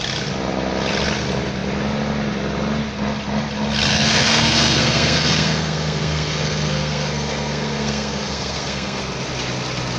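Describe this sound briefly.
Big diesel engine of a loaded log truck running under load on a dirt road, a steady low drone.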